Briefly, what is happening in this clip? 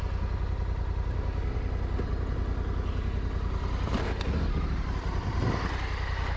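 Honda Africa Twin 1100's parallel-twin engine running as the motorcycle rides a rocky off-road track.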